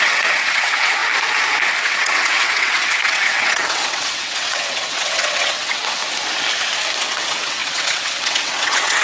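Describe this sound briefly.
Steady rain pattering on leaves and ground, with scattered sharp drips.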